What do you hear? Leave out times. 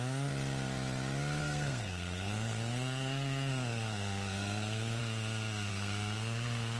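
Stihl MS 661 two-stroke chainsaw on an Alaskan chainsaw mill, ripping a log lengthwise into boards.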